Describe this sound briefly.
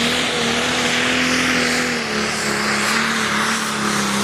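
Turbocharged diesel engine of a green John Deere Pro Stock pulling tractor at full throttle, dragging the weight-transfer sled down the track.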